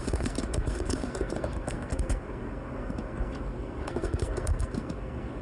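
Typing on a computer keyboard: a quick run of key clicks for about two and a half seconds, a lull, then another short run of keystrokes about four seconds in.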